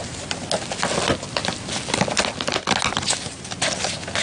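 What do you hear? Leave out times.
Plastic Lego Technic pieces clicking and rattling as they are handled and pressed together, with scattered sharp clicks and rubbing close to the microphone.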